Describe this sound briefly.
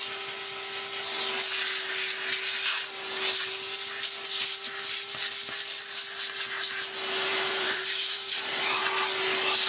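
Numatic Henry cylinder vacuum cleaner running steadily, a motor whine over a rush of air, as its crevice tool sucks dust out of a plastic cyclone bin. Irregular scraping and rubbing of the nozzle on the plastic sounds over it, with the whine dipping briefly now and then.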